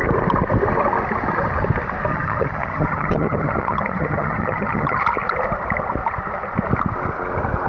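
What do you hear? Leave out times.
Muffled underwater water noise: gurgling and bubbling, with many irregular knocks.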